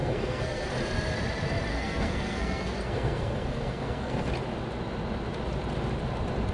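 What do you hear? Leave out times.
Electric wheelchair drive motor whining.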